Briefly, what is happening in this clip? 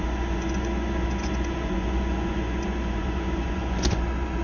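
Eberspacher D2 diesel air heater running, a steady hum from its blower with a couple of faint steady tones.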